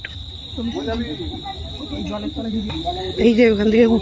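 Crickets trilling, a steady unbroken high tone, under people talking.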